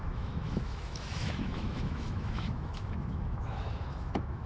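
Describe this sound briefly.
Wind buffeting the microphone in a steady low rumble, with a few brief knocks over it.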